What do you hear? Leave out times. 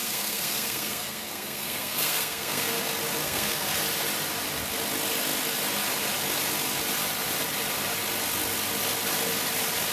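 Pressure washer driving a Kärcher FR50 rotary surface cleaner over paving.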